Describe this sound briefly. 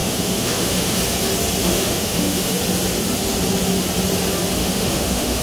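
Beef steaks sizzling on cast-iron plates over charcoal: a steady hiss with a low hum underneath and a few faint clicks of metal tongs.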